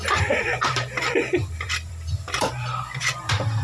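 Back of a bolo blade striking a husked coconut held in the hand: several sharp knocks, roughly a second apart, as the shell is cracked open to drain its water.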